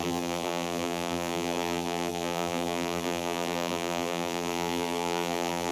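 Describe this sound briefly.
Steady rushing background noise, with a few scattered light knocks and clunks of parts and tools being handled during engine work.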